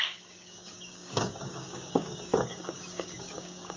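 A few sharp knocks and taps of a plastic tub being handled while newly hatched quail chicks are moved into it, the loudest around a second and a half and two and a half seconds in. Faint chick peeps and a steady low hum lie beneath.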